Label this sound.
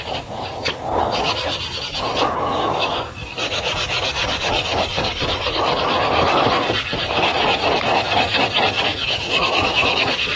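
steel wool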